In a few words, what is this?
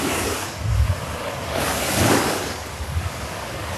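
waves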